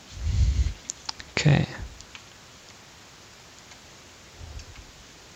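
A few faint clicks from working a computer, with a dull low thump about half a second in; otherwise near silence.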